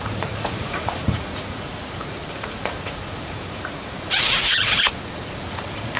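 One breathy, hissing puff of air from a woman's puckered lips held close to a cat, lasting under a second, a little past two-thirds through. Faint soft clicks are scattered before it.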